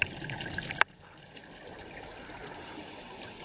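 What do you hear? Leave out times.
A scuba diver's regulator breathing, recorded underwater.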